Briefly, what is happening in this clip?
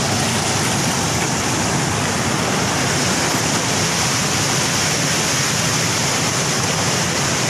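River rapids and waterfall, white water rushing over and between rocks in a steady, even roar.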